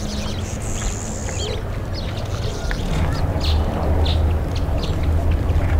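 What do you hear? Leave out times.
Brief animal calls scattered over a steady low rumble.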